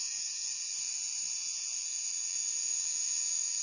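Electric tattoo machine buzzing steadily with a high-pitched whine as it works on skin.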